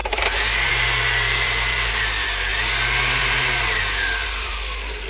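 Makita 18V cordless random orbital sander switched on and running free in the air, a steady motor whine; about four seconds in its pitch starts to fall as it winds down. It runs again now that a loose wire inside has been fixed.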